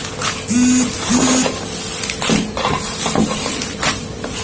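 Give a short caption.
Hands squishing and kneading grated boiled potato with spices in a steel plate. It is faint and irregular, with light scrapes and small clicks against the metal.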